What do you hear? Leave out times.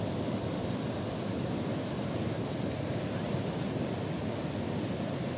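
Water overflowing a long dam spillway and falling into the river below: a steady, deep rushing.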